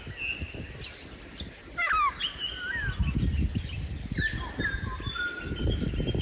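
Several wild birds calling in the dawn chorus, faint: a quick run of descending notes about one and a half seconds in, then thin held whistles and short chirps. A low uneven rumble sits underneath.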